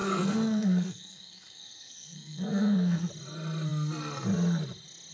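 Lion roaring: two long, deep roars, the second beginning about two seconds in and breaking into shorter calls, with a weaker call near the end.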